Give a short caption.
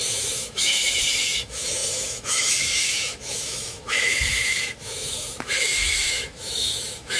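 A man breathing rapidly and forcefully in and out through his mouth in a continuous cycle, driven from the diaphragm.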